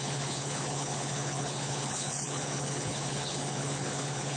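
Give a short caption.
Small table saw running steadily with a low motor hum, its blade cutting thin strips of slate into slate pencils with a continuous high grinding hiss.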